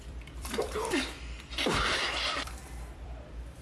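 Two short wordless vocal outbursts, the second louder, each sliding down in pitch with a breathy edge.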